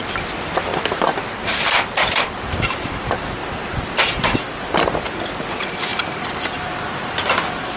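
Irregular knocks, clinks and clatter of hard objects being handled, with several sharp strikes spread through it.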